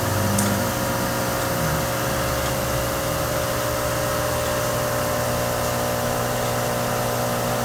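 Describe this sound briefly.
Steady, low electrical hum made up of several fixed tones over a faint hiss.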